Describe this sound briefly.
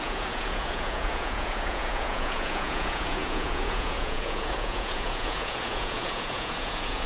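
Steady rush of water pouring down a wooden flume and spilling off the buckets of a wooden water wheel.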